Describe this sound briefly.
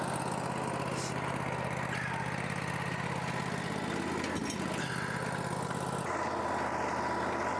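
Wood-Mizer LT40 portable sawmill's engine running steadily.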